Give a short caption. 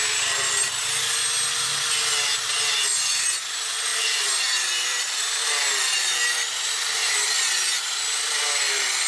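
Handheld angle grinder running continuously, its disc grinding the steel edge bevel of a large knife blade. The motor's whine wavers up and down in pitch as the disc is pressed into and eased off the steel.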